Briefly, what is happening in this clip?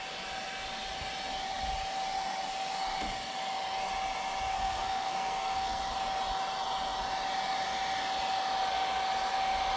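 Hand-held hair dryer switched on and running steadily.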